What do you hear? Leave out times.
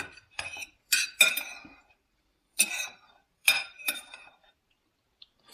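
Metal knife and fork clinking and scraping on a plate while cutting up food.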